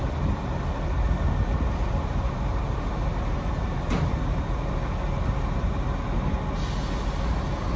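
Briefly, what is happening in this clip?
The Freightliner M2's 285 hp Cummins ISC diesel runs steadily while the Prentice grapple boom is folded down hydraulically.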